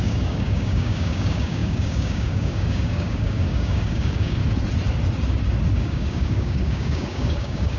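Freight cars of a passing train rolling by on the rails, a steady low rumble.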